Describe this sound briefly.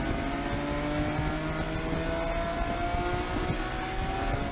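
BMW E46 M3 race car's S54 3.2-litre straight-six heard from inside the cabin under racing load.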